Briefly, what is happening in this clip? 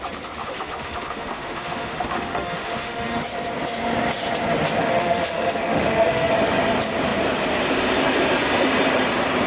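Passenger trains running through a station.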